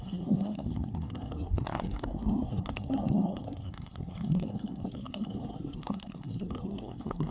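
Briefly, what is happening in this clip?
Water heard from underwater by a camera's microphone: an uneven, muffled low rumble and sloshing, scattered with many small clicks.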